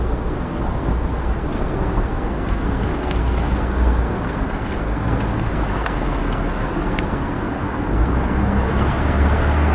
Berlin: Vermessungspunkt Friedelstraße / Maybachufer - Klangvermessung Kreuzkölln ::: 31.01.2012 ::: 02:15
Berlin, Germany, 31 January 2012, 02:15